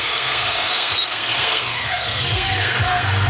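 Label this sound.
miter saw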